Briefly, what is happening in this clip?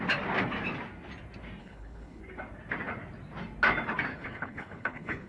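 Goods train on the move.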